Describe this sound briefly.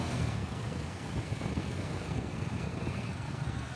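Motorcycle engine of a Philippine tricycle running steadily under way, heard by a rider in it.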